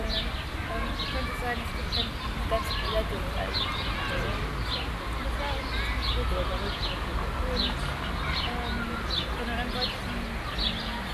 Lohmühlenstr. - Ufer / river bank
lohmühlenstr., riverside, landwehrkanal and teltowkanal meet here. former berlin wall area. warm summer sunday evening, steps, people talking. (binaural recording, use headphones)
Berlin, Germany